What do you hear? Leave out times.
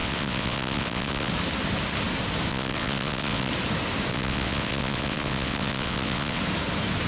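Steady rushing of a fast-flowing river, an even wash of water noise that holds at one level throughout.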